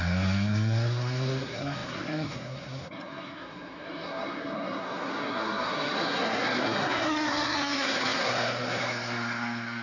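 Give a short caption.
Two-seat sports-prototype race car's engine idling with a steady low note.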